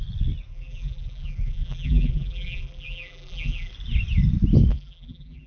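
Wind buffeting the microphone in uneven gusts, strongest about one and a half and four and a half seconds in, while several birds keep chirping and trilling.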